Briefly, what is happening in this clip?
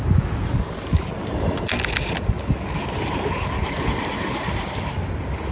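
Fishing rod and reel being cast.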